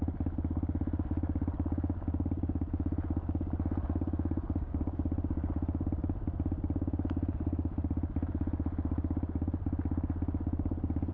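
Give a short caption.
Pitster Pro 190 pit bike's single-cylinder four-stroke engine running steadily while riding.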